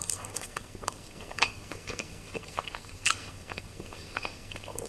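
A person chewing a mouthful of canned sprats in oil: irregular small mouth clicks, with a few louder ones.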